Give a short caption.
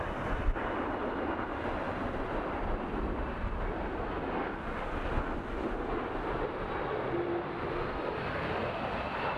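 Jet noise of a Boeing KC-46 Pegasus tanker's twin Pratt & Whitney PW4062 turbofans as it flies over low on approach.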